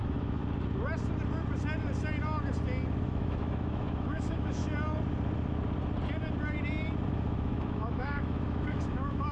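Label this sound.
motorcycle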